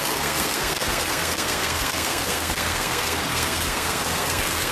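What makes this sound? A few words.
rain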